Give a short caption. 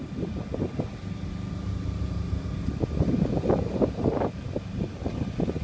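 A Trapper 501 yacht's inboard engine running steadily at one constant speed, a low hum with a steady pitch.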